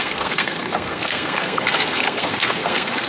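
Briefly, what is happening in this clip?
Boots sloshing through shallow muddy water: an irregular run of small splashes and squelches as people wade and plant.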